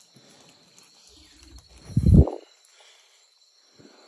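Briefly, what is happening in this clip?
Footsteps and jostling of a hiker climbing a forest trail.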